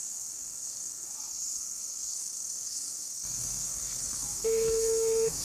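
Steady high-pitched chorus of insects in a dry forest, with a single short steady tone, about a second long, sounding near the end.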